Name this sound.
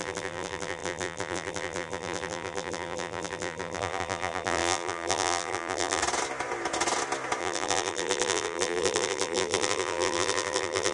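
motorcycle engine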